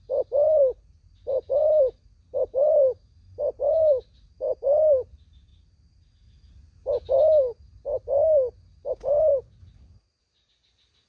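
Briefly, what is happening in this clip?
Spotted dove cooing.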